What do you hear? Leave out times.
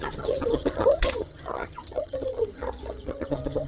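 A flock of chickens clucking and calling, many short, overlapping calls.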